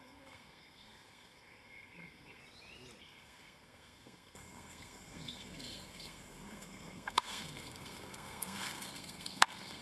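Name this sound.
birds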